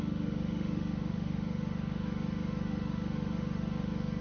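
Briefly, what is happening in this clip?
AGT H15 mini excavator's small engine running steadily as the boom, arm and bucket are worked on the joystick controls, with a whine whose pitch dips and wavers briefly now and then.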